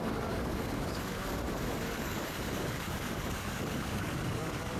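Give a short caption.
Water running and trickling in a roadside stream fed by a small waterfall, with wind buffeting the microphone in gusts.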